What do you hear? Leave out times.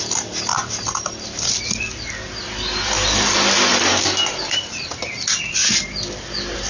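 Corrugated cardboard being handled and folded: rustling scrapes and a few sharp knocks.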